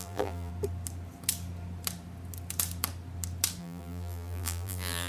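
Rummaging through a handbag: scattered light clicks and rustles as items inside are moved about and handled, over a low steady hum.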